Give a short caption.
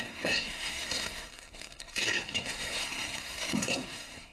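Metal mobile-base parts and castor wheels being taken out of a cardboard box and set down on a wooden table: repeated clinks and knocks of metal on metal and wood, with plastic wrapping crinkling.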